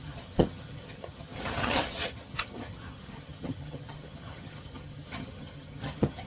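Handling noises as a woolly tanned hide is picked up and lifted: a brief rustle about one and a half seconds in and scattered light knocks, several of them near the end.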